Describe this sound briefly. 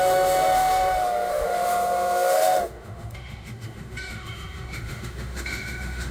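Steam whistle of locomotive US Sugar 148 sounding a chord of several notes in four long blasts, with two quick short toots just before the last one, the pattern whistled for a road grade crossing.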